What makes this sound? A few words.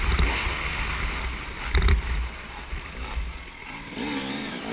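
dirt bike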